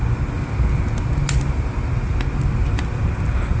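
Oak wood fire burning in a smoker's firebox, crackling with a few sharp pops, the loudest about one and a half seconds in, over a low steady rumble; the oak is a little damp.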